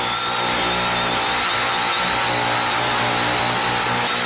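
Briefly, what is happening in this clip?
Steady buzz and whine of the X550AIOP quadcopter's motors and propellers while it holds a hover, heard through the FPV video downlink's audio under heavy hiss. A high whine wavers slightly in pitch as the throttle shifts.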